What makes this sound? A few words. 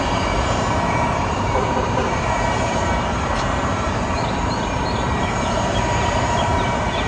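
ambience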